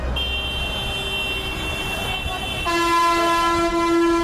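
Long, steady vehicle horn blasts over traffic rumble: a high-pitched horn sounds from about half a second in, and a louder, lower horn joins about three seconds in and holds.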